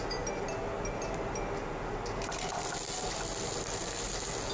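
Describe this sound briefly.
Urad dal and dried red chillies crackling with small ticks as they roast in oil in a kadai.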